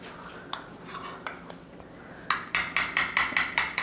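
Light clinks and taps of kitchen utensils and dishes. About two and a half seconds in, they give way to a quick, even run of scraping strokes, about six a second.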